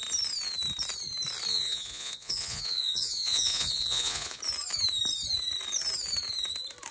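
Whistling fireworks going off in a rapid string: many overlapping shrill whistles, each falling in pitch, over crackling, cutting off suddenly just before the end.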